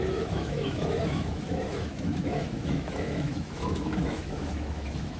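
A crowded pen of young pigs grunting continuously as they jostle to feed.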